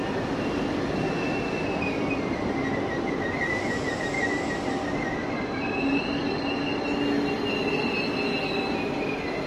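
Regional passenger train rolling slowly along the platform, its wheels squealing on the rails in a high, wavering squeal that dips in pitch about three and a half seconds in and rises again a couple of seconds later, over the steady rumble of the train.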